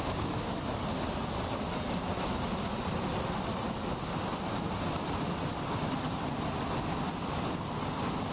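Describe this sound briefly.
Wide curtain waterfall pouring over a rock ledge into a churning pool, heard close up: a loud, steady rush of falling water.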